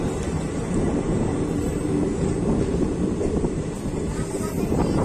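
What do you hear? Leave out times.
Indian Railways ICF passenger coach running on the rails, heard from on board: a steady wheel rumble with scattered rail-joint clicks as the train pulls out of a station, slowly growing louder.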